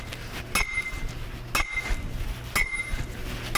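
Sledgehammer blows on a welded steel post, driving it into the ground at a steady pace of about one strike a second. Each blow is a sharp clang with a brief high metallic ring.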